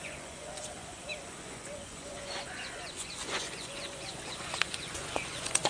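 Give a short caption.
A bird calling faintly over and over in short, low notes, with a few sharp clicks and taps.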